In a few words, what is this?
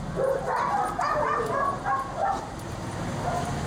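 dog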